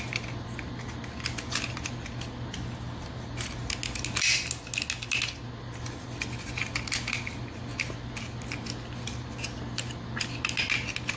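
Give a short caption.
Plastic Transformers action figure being worked through its transformation by hand: scattered clicks and snaps of its joints and parts.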